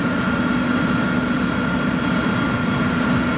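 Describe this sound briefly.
Motor grader's diesel engine running steadily, with a constant whine held over the engine noise.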